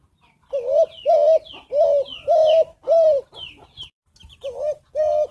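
Spotted dove cooing: a run of about five low coo notes, then after a short pause three more.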